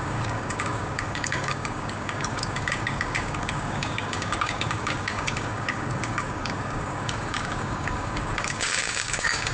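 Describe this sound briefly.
Mustard seeds, urad dal and cumin crackling in hot oil in a small kadai for a tempering: a scatter of sharp pops that grows busier.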